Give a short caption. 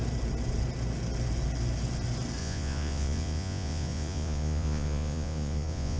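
Walk-in freezer condensing unit running on a rooftop, a steady low mechanical hum from its compressor and condenser fan, with a few faint steady tones above it.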